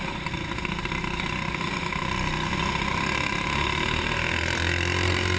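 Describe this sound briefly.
Stock four-stroke kart engine running hard at racing speed, heard from on board the kart.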